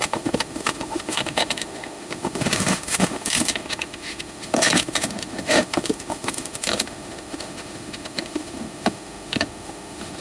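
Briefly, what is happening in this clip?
Plywood panels and metal bar clamps clacking and rattling as a box is fitted together and clamped.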